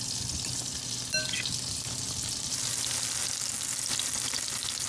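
A fork clinks against the bowl about three times as zucchini slices are turned in batter. From about halfway, battered zucchini slices sizzle loudly in hot oil in a frying pan.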